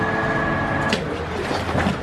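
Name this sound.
machine hum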